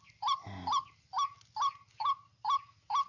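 Recorded tikling (Philippine rail) call played through a phone speaker as a lure: a short, hooked, pitched note repeated evenly, about two and a half calls a second.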